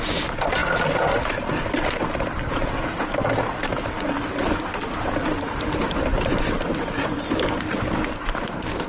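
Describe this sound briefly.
Small motorbike engine running at low speed along a rough forest track, with a steady hum under frequent knocks and rattles from bumps.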